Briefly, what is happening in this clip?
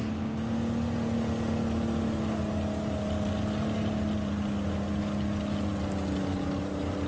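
Mud-bog buggy's engine running hard as it churns through a mud pit.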